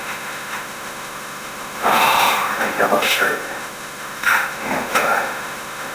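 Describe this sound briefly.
A person's voice making indistinct vocal sounds with no clear words, broken by a few short sharp clicks.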